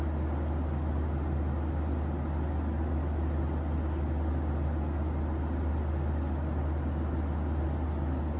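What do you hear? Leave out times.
Steady drone inside the cabin of a Boeing 737-800 airliner: engine and airflow noise, a strong low hum under an even rushing hiss, unchanging throughout.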